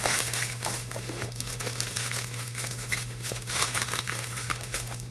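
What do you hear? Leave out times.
Packing material crinkling and rustling in irregular bursts as a package is unwrapped by hand, with a steady low hum underneath.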